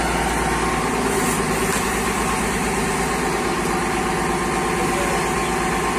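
Forklift engine idling steadily, with a single sharp knock about one and a half seconds in.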